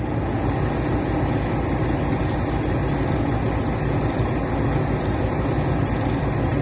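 Heavy construction machine's engine running steadily, a low even rumble with a fast throb.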